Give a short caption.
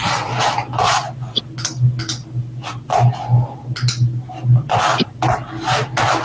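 Scattered handling noises, short clicks and rustles, over a low steady hum.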